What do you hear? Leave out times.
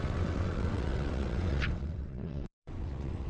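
Steady rumble of wind on the microphone and road traffic during a bicycle ride through city streets.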